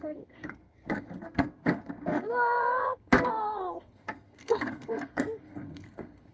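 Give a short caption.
A voice making wordless exclamations and drawn-out calls that bend up and down in pitch, mixed with sharp knocks and thuds of plastic wrestling figures striking a toy wrestling ring.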